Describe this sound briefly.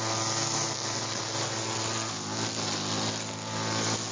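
Backpack two-stroke brush cutter running at high revs, its nylon-line trimmer head whirring through grass.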